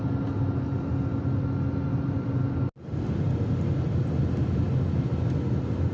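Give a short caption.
Jet airliner cabin noise in cruise: a steady, loud drone of the wing-mounted jet engines and rushing airflow.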